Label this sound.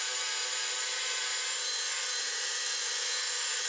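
drum sander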